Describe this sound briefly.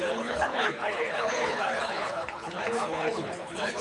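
Many people's voices chattering at once, overlapping and indistinct.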